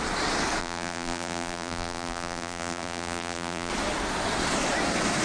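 Ocean surf: small waves breaking and washing up onto the shore, the wash swelling twice, about half a second in and again about four and a half seconds in.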